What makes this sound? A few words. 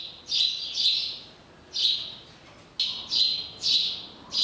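bird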